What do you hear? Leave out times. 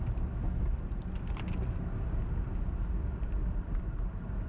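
Car driving on slushy snow-covered roads, heard from inside the cabin: a steady low road and engine rumble.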